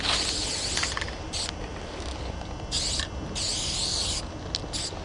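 Aerosol spray paint can hissing in separate bursts as a tag is sprayed: a long spray at the start, a short one about one and a half seconds in, a longer one from about three to four and a half seconds, and a brief one near five seconds.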